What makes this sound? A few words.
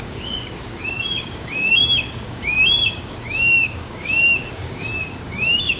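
hawk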